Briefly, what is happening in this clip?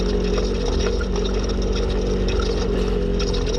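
Polaris RZR RS1 side-by-side driving along a dirt trail.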